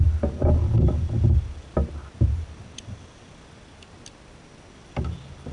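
A quick run of hollow knocks and bumps on a plastic fishing kayak's hull while the angler handles a landed largemouth bass and his rod, then a quieter stretch with a couple of faint ticks and two more bumps near the end.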